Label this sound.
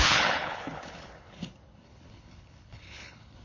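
firecracker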